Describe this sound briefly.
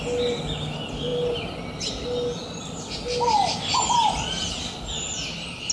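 A ruddy ground dove and a scaled dove calling together.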